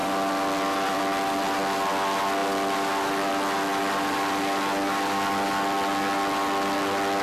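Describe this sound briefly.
Airboat's engine and large air propeller running at speed, a loud steady drone made of several tones at once, its pitch wavering slightly.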